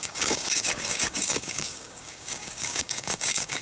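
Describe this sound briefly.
Serrated hand digger stabbing and scraping into soil and roots.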